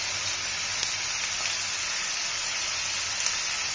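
Sliced shallots and coconut pieces frying in coconut oil in a kadai: a steady, low sizzle.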